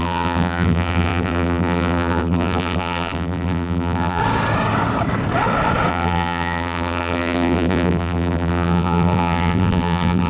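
Radio-controlled short-course truck's motor running at a high pitch, rising and falling as the throttle is worked.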